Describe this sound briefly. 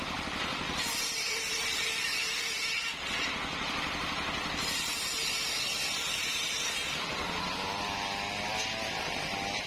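Circular sawmill blade, belt-driven by a stationary diesel engine, ripping mahogany into beams. The engine drones steadily throughout, while the blade's cutting noise rises and falls over several passes.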